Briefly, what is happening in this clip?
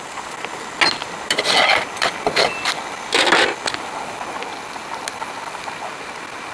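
Metal spatula clicking and scraping against a nonstick frying pan as a flatbread is lifted and flipped: a few sharp clicks.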